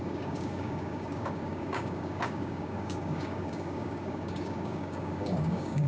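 Steady room hum with no speech, broken by two sharp clicks about half a second apart, roughly one and a half seconds in. A short low sound near the end is the loudest moment.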